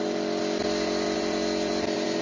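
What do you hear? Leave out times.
Sandblast cabinet running while a part is blasted: a steady motor hum with a thin, even high hiss from the air blast.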